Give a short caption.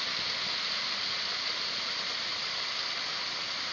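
Small waterfall pouring over limestone into a canyon pool.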